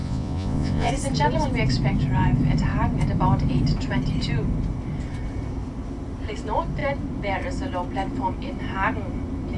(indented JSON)
{
  "title": "hagen, die unterste Trittstufe - trittstufe 5",
  "date": "2009-02-08 19:25:00",
  "description": "08.02.2009 19:25, ICE Berlin -> Köln",
  "latitude": "51.36",
  "longitude": "7.46",
  "altitude": "108",
  "timezone": "Europe/Berlin"
}